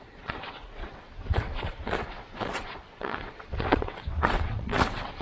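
A person's footsteps walking over dry gravel and leaf litter, about two steps a second, louder in the second half.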